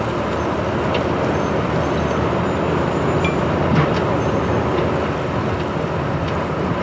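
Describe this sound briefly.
Snow-clearing train running steadily.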